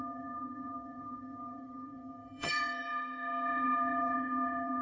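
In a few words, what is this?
bell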